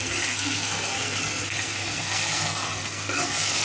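Onions and green chillies frying in oil and a little water in a metal wok, a steady sizzling hiss. Near the end a metal spoon knocks against the pan as stirring starts.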